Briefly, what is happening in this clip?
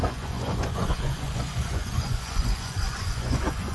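Wind buffeting the microphone while riding a bicycle.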